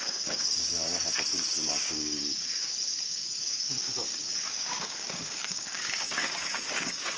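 Insects shrilling in a steady high chorus, with faint voices about a second in; a sharp click near the end, where the sound cuts off abruptly.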